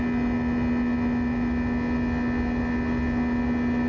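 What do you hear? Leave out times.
Airbus A320's IAE V2527-A5 turbofan engines heard inside the cabin in the climb after takeoff: a loud, unchanging drone with one strong low hum-like tone and several fainter higher tones over a steady rush.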